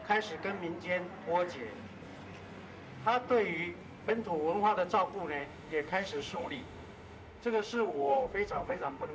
Ministry of Culture, Taipei - Protest
Protests, Lo-Sheng Sanatorium, Department of Health, Sony ECM-MS907, Sony Hi-MD MZ-RH1
中正區 (Zhongzheng), 台北市 (Taipei City), 中華民國, 16 November 2007